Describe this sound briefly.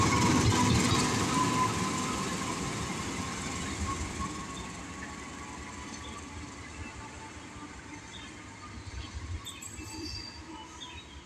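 A CC 206 diesel-electric locomotive running light past at close range.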